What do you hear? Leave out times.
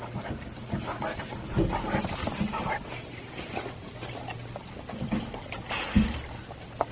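Dogs licking peanut butter off suction-cup lick mats stuck to a glass door: irregular wet licking and tongue clicks, with a couple of louder thumps. Behind them, insects chirp steadily with a high, evenly pulsing call.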